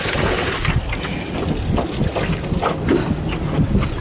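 Wind buffeting the microphone as a low rumble, with a few light knocks and clicks as an umbrella rig is handled in a boat.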